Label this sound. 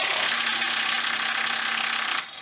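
impact gun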